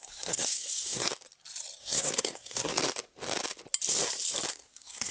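A man biting into and chewing a crispy fried-chicken zinger burger right at the microphone: irregular wet crunches, about two a second.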